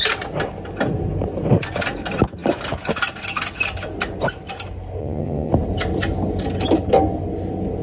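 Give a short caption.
Bursts of rapid mechanical clicking and rattling from trailer winch and tie-down gear as a car is secured on a car-hauling trailer.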